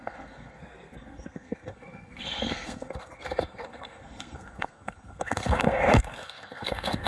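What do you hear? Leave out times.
A hand-held phone being handled and moved about close to its microphone.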